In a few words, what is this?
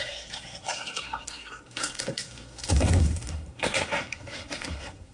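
pouring water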